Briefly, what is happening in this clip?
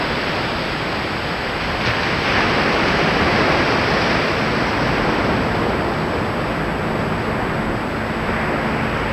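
Ocean surf breaking on a flat sandy beach.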